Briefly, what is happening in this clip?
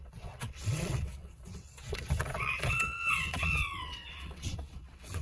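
RCA audio cable being fed through a car's interior trim: rubbing, rustling and scattered knocks of the cable and panels being handled.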